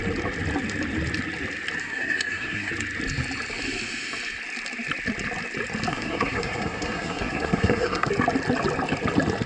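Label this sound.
water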